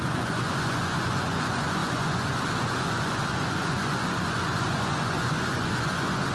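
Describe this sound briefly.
Loud, steady roar of hurricane wind and heavy surf, unbroken throughout.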